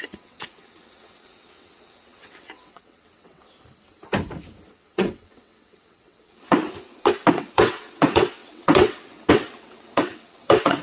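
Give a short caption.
Steady chirring of crickets, with a few scattered knocks.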